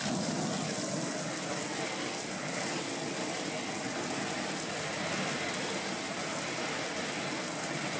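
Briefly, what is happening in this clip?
Garden hose spraying a steady stream of water onto a vinyl projection screen.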